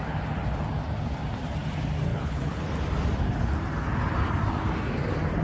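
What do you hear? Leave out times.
Road traffic: cars driving past one after another.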